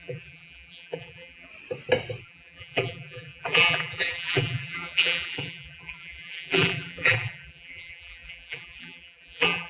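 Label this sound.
metal tools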